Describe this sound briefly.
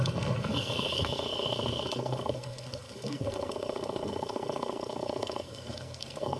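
Scuba diver breathing underwater through a regulator.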